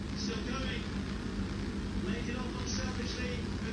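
A steady low hum with a constant droning tone, and faint voices in the background.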